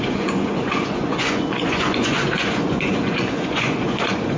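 Metal fork scraping and tapping in a white takeout container as food is picked up: faint, irregular clicks and scrapes.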